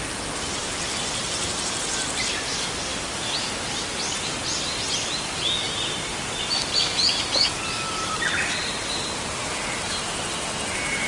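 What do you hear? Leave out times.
Countryside ambience.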